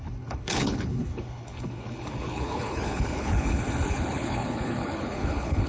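A golf cart driving, a steady running noise with a low hum, after a sharp knock about half a second in.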